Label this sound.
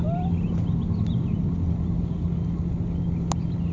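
motor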